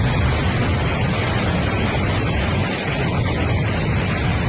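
Floodwater rushing and churning in big standing waves below a barrage: a loud, steady rushing noise with a heavy low rumble.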